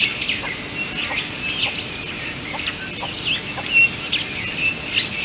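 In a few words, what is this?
insects and birds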